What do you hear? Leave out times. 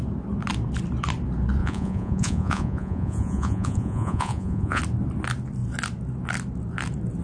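A person chewing raw long-grain basmati rice.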